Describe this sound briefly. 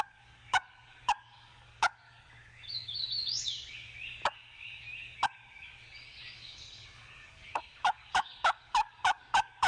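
Wild turkeys calling: a gobbler gobbles in rolling runs of rapid notes several times.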